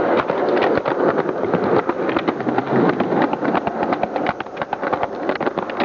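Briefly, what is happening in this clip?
Skateboard rolling over rough pavement, with a dense run of clacks and knocks from the board and wheels, heard through thin old camcorder audio with almost no bass.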